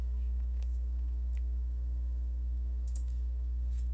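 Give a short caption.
A steady low electrical hum on the recording, with a handful of sharp computer mouse clicks.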